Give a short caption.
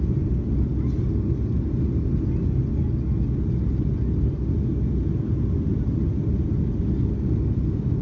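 Boeing 757 airliner cabin noise in flight: a steady low rumble of jet engines and airflow, heard from inside the cabin.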